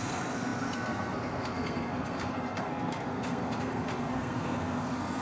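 NJ Transit commuter train, with a cab car leading and an ALP-46 electric locomotive pushing, rolling slowly into the station. The rumble is steady, with a low hum, and there is light clicking of wheels over rail joints around the middle.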